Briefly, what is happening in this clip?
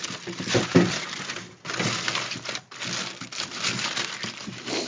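Aluminum foil crinkling and crumpling as it is wrapped and pressed over a baking pan, in uneven spells of rustle with short pauses.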